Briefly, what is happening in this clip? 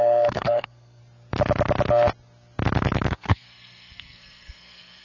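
Telephone line audio from a Bell System step-by-step office. A buzzy dial tone gives way to three bursts of dial-pulse clicks as the prefix 266 is dialed, one short and two longer. After the third digit the line settles into a steady hiss with a faint high whine: the carrier noise of the connection out to the distant step office.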